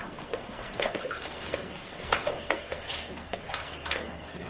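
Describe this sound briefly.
Footsteps crunching over fallen plaster and debris on the floor, a run of irregular crackles and crunches.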